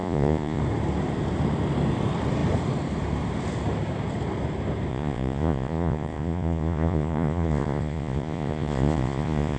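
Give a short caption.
Steady engine rumble and road noise from a vehicle driving, with wind buffeting the microphone.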